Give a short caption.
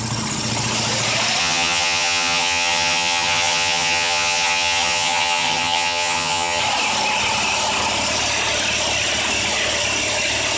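A small vehicle's motor running and driving its chain-driven rear wheel, spun up off the ground at high speed.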